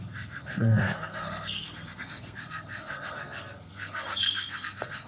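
A 2B graphite pencil scratching on paper in quick back-and-forth diagonal shading strokes, laying down a first light layer of tone. About half a second in, a short low voice sound falling in pitch cuts in, the loudest moment.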